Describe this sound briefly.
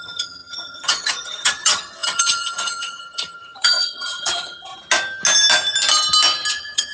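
Brass temple bells struck one after another, many strikes throughout, each clang ringing on at its own pitch so that several bells of different pitch overlap.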